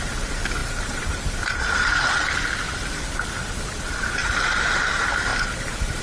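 Fish being picked from a pile of fresh catch and tossed into a plastic basket: rustling handling noise, with a sharp knock a little under one and a half seconds in and a softer one about four seconds in, over a steady low rumble.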